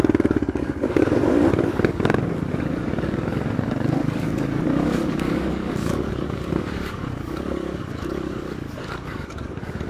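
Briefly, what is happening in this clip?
Dirt bike engine running under load on a rough trail.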